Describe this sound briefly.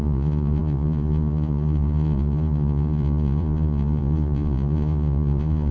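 Airbus A330-300 jet engines spooling up to takeoff thrust.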